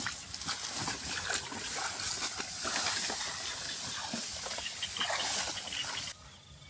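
Dense rice stalks and tall grass rustling and swishing against bodies and the camera as people push through on foot, with small crackles and snaps. The noise drops suddenly about six seconds in.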